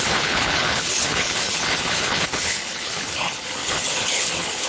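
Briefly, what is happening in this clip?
Pressure washer jet spraying against the underside of a lawn mower deck, blasting off caked grass clippings and dirt: a loud, steady hiss of water hitting metal, with a steady motor hum underneath.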